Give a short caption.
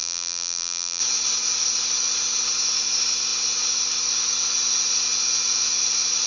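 Small bench lathe running steadily, its motor and drive giving an even high whine.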